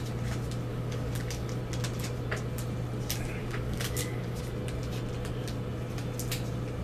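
Light, irregular clicks and rustles of trading cards and plastic card holders being handled on a tabletop, over a steady low hum.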